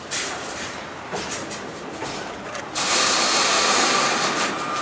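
Container wagons of a freight train rolling past close by: a steady rush of steel wheels on rail with repeated rail-joint clicks. It grows louder again about two and a half seconds in, with a thin whine.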